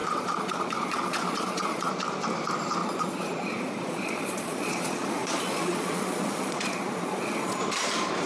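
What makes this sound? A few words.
ink stirring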